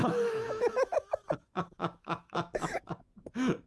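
People laughing: a loud burst of laughter just after the start, then a string of short chuckles that die away near the end.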